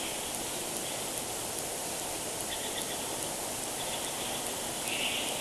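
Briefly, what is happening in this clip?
Steady outdoor hiss from a nest-cam microphone.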